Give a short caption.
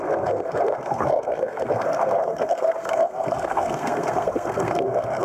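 Muffled underwater sound picked up by a submerged camera: a steady rushing noise of the sea with many small clicks and crackles of water and bubbles.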